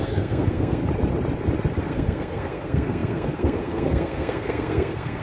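Wind rumbling on the microphone over the steady running of a vehicle driving along a road.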